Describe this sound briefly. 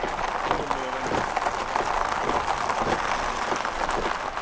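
Gravel crunching and crackling steadily under the tyres of a Pontiac Fiero as it is pushed by hand and rolls along a gravel drive.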